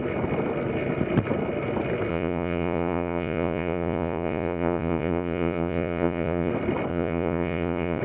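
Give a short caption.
Steady rush of wind over an action camera's microphone, mixed with the hum of track-bike tyres rolling at speed on the velodrome track.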